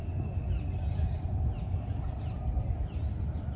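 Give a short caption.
Birds chirping and calling over and over, in quick falling chirps with a few longer whistled notes, over a low steady background rumble.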